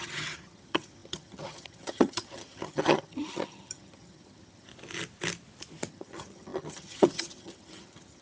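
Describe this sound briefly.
Duct tape being cut and trimmed away from a paper template on a cutting mat: irregular sharp snips and clicks, scraping, and short crinkling rustles as the tape is handled.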